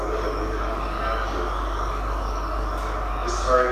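Soundtrack of a video artwork on space debris played through room speakers: a steady noisy drone over a constant low hum, with brief voice-like sounds near the start and again just before the end.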